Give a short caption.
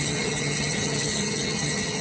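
Model 600 double-shaft shredder running steadily while shredding plastic plate: an even, unbroken machine noise with a constant hum.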